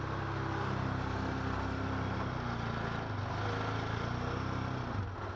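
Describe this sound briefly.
Yamaha Rhino UTV's single-cylinder engine running under load while pushing snow with a front plow blade, its pitch rising and falling repeatedly as the throttle is worked.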